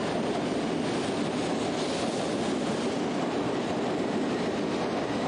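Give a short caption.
Tokaido Shinkansen N700-series train pulling out along the platform and gathering speed: a steady rush of running and wheel noise.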